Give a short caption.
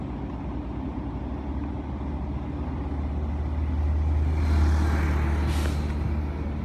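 Hyundai sleeper coach's diesel engine idling, broken by several short hisses of compressed air from its air-brake system.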